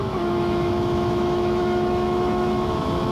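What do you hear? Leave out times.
Sport motorcycle's inline-four engine pulling hard at speed.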